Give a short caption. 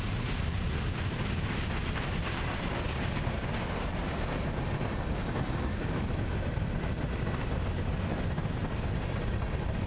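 Freight train cars rolling steadily past close by: the even noise of steel wheels running on the rails.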